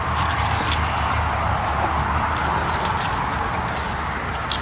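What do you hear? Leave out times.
Metal ID tags on a Great Dane's collar jingling in quick, irregular clinks as the dog moves about.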